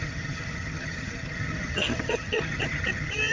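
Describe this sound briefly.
Water rushing and splashing along the hulls of a Prindle 18-2 catamaran sailing fast, with wind on the microphone.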